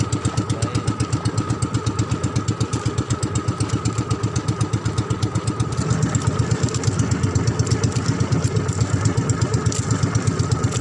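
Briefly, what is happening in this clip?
Motorised outrigger fishing boat's engine running steadily under way.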